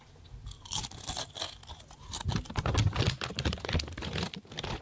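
Doritos tortilla chips crunching as they are chewed, with crinkling from the foil chip bag: a quiet, irregular run of sharp crackles, loudest about a second in and again about three seconds in.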